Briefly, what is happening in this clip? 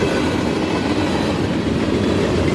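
Freight cars of a fast mixed train, tank cars and covered hoppers, rolling past: a steady rumble of steel wheels on rail with a clickety-clack over the rail joints.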